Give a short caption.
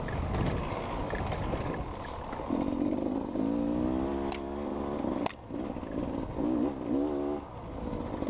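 Beta two-stroke enduro motorcycle engine revving up and falling back again and again as it rides a dirt trail. A few sharp knocks cut in along the way.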